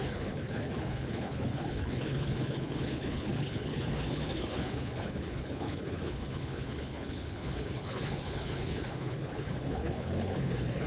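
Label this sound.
rumble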